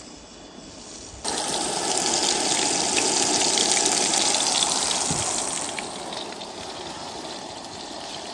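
Hamburger patties sizzling in a frying pan, a steady hiss that starts suddenly about one and a half seconds in, eases off over the last few seconds and cuts off just before the end.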